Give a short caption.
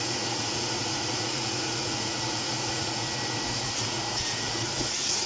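Mytee 8070 Lite hot-water carpet extractor running, its vacuum motor drawing steadily with a thin whistle and a hiss as the upholstery tool sucks heated solution back out of a carpet mat. The tone shifts slightly a few times as the tool is moved across the mat.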